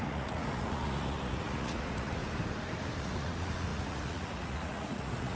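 Steady rumble and hiss of road traffic, with a few faint high ticks.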